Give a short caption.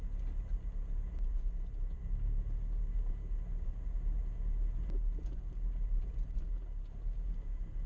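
Low, steady rumble of a Suzuki 4x4 driving slowly over a rough, wet stony track, heard from inside the cab.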